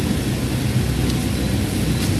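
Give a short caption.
A steady low background rumble with no distinct events.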